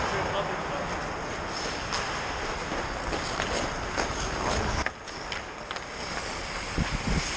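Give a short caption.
Ice hockey play heard from a skater's body camera: skate blades scraping and carving the ice as a steady rush of noise, with occasional sharp knocks of sticks and puck. Distant players' voices come and go.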